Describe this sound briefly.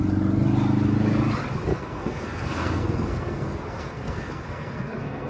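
Ford Focus RS's 2.3-litre turbocharged four-cylinder engine running while the car drives, heard from inside the cabin along with road and wind noise.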